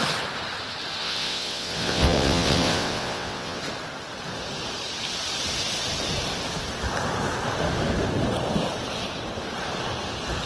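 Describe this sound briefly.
Small sea waves breaking on a pebble beach and washing back over the stones.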